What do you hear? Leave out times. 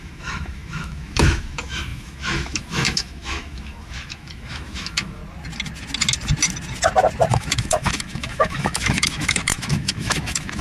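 A hand wrench working a 12 mm bolt loose on the engine, to slacken the serpentine belt.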